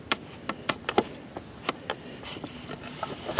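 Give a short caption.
Scattered knocks and clicks as a farm jack's steel bar and plywood boards are carried and shift against each other, the louder knocks coming a few at a time.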